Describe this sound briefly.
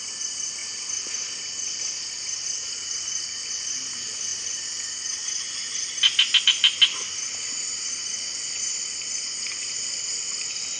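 Steady rainforest insect chorus, a continuous high-pitched buzzing with a fine rapid pulse.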